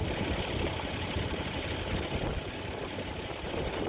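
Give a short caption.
Fire department tower ladder truck's diesel engine running steadily at idle as the truck creeps forward.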